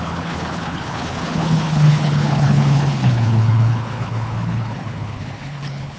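A car passing on the street: engine hum and tyre noise swell to a peak about one and a half seconds in, and the hum drops in pitch as it goes by.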